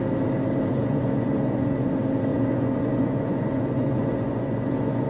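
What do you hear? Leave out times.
1974 John Deere 6600 combine running steadily while harvesting soybeans, heard from inside the cab: a constant drone of the engine and threshing machinery with a few steady held tones.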